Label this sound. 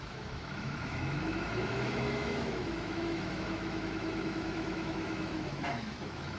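engine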